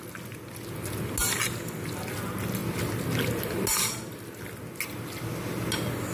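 Metal spoon stirring sliced raw beef in its marinade in a ceramic bowl: soft wet mixing with the spoon clinking sharply against the bowl twice, about a second and a half and four seconds in, and lightly twice more near the end.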